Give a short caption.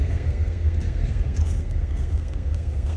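A long freight train rumbling in the distance as a steady low rumble that slowly fades as it draws away, with a few faint clicks.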